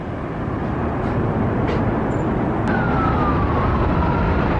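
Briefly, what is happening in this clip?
A rush of wind and city traffic noise that grows steadily louder.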